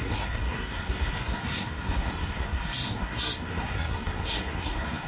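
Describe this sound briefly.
Freight train cars of an intermodal rolling past: a steady low rumble with scattered short, sharp clicks and squeaks from the wheels. A faint steady whine runs underneath.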